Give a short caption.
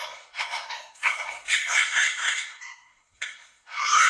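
A baby laughing hard in long, fast runs of belly laughs.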